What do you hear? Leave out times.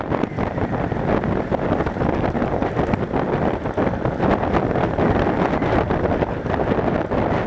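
Steady wind rushing over the microphone at road speed, with a Yamaha Wildstar cruiser's V-twin engine running underneath.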